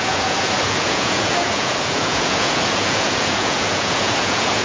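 Waterfall cascading over rock ledges: a loud, steady rush of falling water.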